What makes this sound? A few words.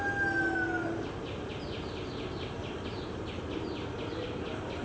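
rooster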